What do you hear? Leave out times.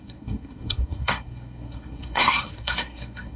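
Close-up eating sounds: scattered soft chewing and mouth clicks, with chopsticks clicking against the bowl.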